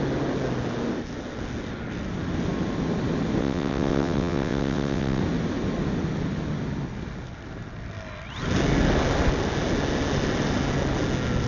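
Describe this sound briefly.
Brushless electric outrunner motor and propeller of an RC aerobatic plane, heard from on board with air rushing past, its pitch and loudness rising and falling with the throttle.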